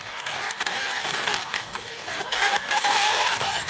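Brushless electric motor of a Sigma Evo RC speedboat whining at speed, its pitch wavering up and down, growing louder in the second half.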